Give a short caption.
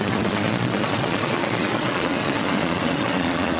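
Loud, steady rolling noise of a double-stack intermodal train's steel wheels on the rails as its container well cars pass close by, with frequent clacks of wheels over the rail.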